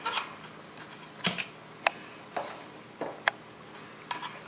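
Metal spoon clinking and tapping against the side of a stainless steel stockpot while dumplings are moved around in the stew: a scattering of light, sharp clinks at irregular intervals.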